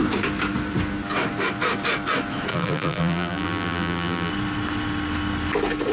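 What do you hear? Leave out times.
Light clicks and taps of hands handling the metal parts and clamping knobs of a homemade band saw.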